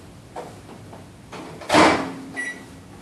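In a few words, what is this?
microwave oven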